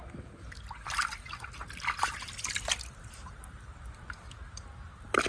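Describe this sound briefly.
Hot water sloshing and pouring in irregular splashing bursts at a large steaming aluminium stockpot, with a few sharp metal knocks in between.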